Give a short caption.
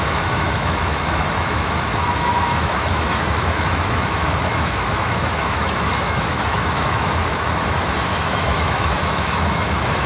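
Union Pacific diesel locomotives and train rumbling steadily as the train backs slowly through the yard.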